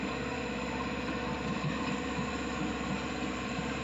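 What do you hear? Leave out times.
Mini excavator's diesel engine running steadily and faintly at a distance as the machine tracks through deep water.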